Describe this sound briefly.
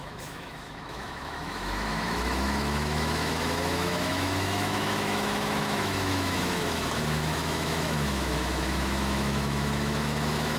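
Scania L113CRL bus's 11-litre six-cylinder diesel engine heard from inside the saloon.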